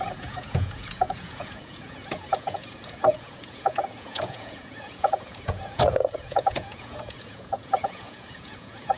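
Shimano Saragosa 10000 spinning reel's drag slipping, giving line in short, irregular chirps as a hooked fish pulls against it; one louder chirp about six seconds in.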